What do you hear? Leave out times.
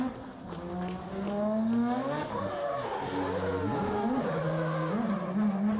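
Drift car's engine revving hard through a slide.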